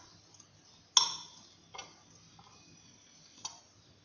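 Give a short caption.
Metal wire whisk knocking and clinking against the sides of a mixing bowl as dry flour is stirred into batter: a few sharp, uneven knocks.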